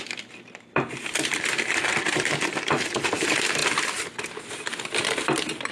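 Rummaging through a box of decorations: wrappings crinkling and rustling, with a few sharp knocks and clinks as items are handled, the sharpest about a second in.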